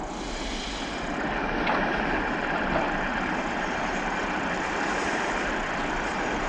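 ED9M electric multiple unit approaching in the distance: a faint, steady rumble of its wheels and motors on the rails that grows a little louder about one and a half seconds in, with two short clicks.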